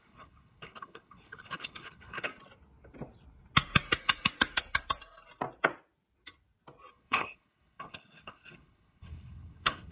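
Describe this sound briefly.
Pressed-steel toy truck body and its metal windshield frame being handled and worked loose: scattered light metal clicks, taps and scrapes.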